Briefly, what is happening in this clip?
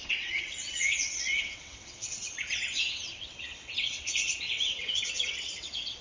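Several common nightingales singing at once, their phrases of fast repeated notes, trills and whistles overlapping.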